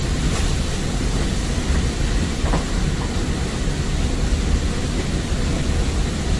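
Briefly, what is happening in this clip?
Running noise of a Siemens Desiro ML (class 460) electric multiple unit at speed, heard through an open window: a loud, steady rush of air and wheel-on-rail rumble, heaviest in the low range.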